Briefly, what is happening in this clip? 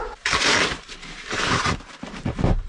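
Snow shovel cutting into, scraping and scooping packed, deep snow, with irregular crunching strokes and thuds as blocks are lifted and thrown. The strokes come thick and fast.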